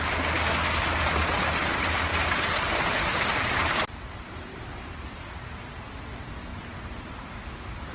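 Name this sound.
fountain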